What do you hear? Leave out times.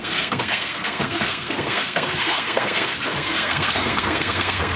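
Honda GX390 single-cylinder gasoline engine on its first test run.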